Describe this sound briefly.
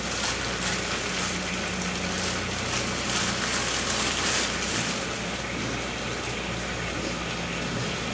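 Thick tomato chutney with melted palm jaggery bubbling in a kadai over a gas flame.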